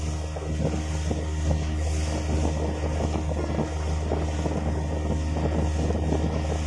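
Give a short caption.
Small motorboat's outboard motor running at a steady cruising speed, with a constant low hum, water splashing against the hull over the chop, and wind on the microphone.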